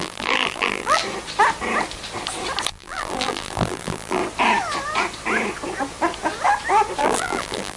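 Four-week-old Bichon Frise puppies squeaking and whining in quick high, wavering little cries as they play-fight, in two busy stretches. A single sharp click about two and a half seconds in.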